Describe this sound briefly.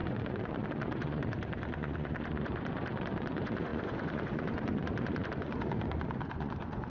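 Loud, steady wind rushing over the microphone of a skydiver's helmet camera under an open parachute canopy.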